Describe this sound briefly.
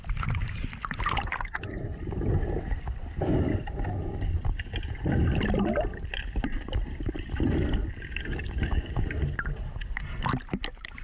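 Muffled underwater sound picked up by a submerged camera: low rumbling water movement with gurgling bubbles and frequent knocks and bumps.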